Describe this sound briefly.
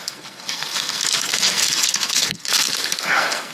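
Dry twigs, sticks and leaf litter crackling and rustling under a person's hands and knees as they crawl through a brushy thicket, in uneven bouts with short pauses.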